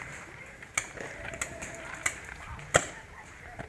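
Paintball markers firing during a game: single sharp pops at irregular intervals, about one a second, the loudest about three seconds in.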